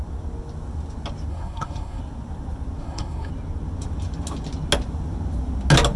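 Scattered faint clicks and taps, with one sharp knock about five and a half seconds in, over a steady low rumble.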